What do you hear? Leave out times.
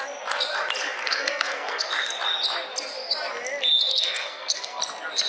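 Basketball being dribbled and bounced on a hardwood court, with sneakers squeaking and players and spectators calling out, all echoing in a large sports hall.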